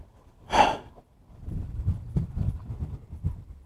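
A person's single short sigh about a second in, followed by faint scattered knocks and rustling of handling.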